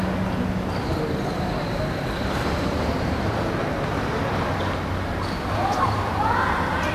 Calçadão de Londrina: Passagem de estudantes e comércio fechando - Passagem de estudantes e comércio fechando / Students passing and closing trade
Panorama sonoro: grupos de estudantes passava pelo Calçadão no fim de tarde, após o término das aulas, enquanto portas de aço das lojas estavam sendo fechadas. Um caminhão equipado com caixas de som passava por uma das ruas anunciando título de capitalização com grande intensidade.
Sound panorama: Groups of students passed the boardwalk without end of afternoon, after the end of classes, while steel doors of the stores where it is closed. An equipment truck with loudspeakers passed by one of the streets announcing capitalization title with great intensity.
- Centro, Londrina - PR, Brazil, 10 May 2017, 17:50